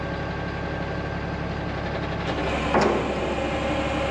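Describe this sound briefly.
Truck engine running steadily to drive a truck-mounted crane, with hydraulic whines that rise and fall in pitch as the crane works.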